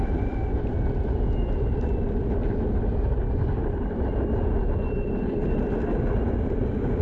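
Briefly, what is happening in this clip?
Backfire Zealot electric skateboard rolling over pavement: a steady rumble and hiss from the wheels.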